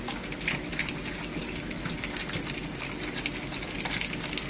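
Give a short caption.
A litter of four-week-old Staffordshire bull terrier puppies eating wet food from a shared dish: many small wet smacking, lapping and chewing sounds overlapping into a continuous crackle.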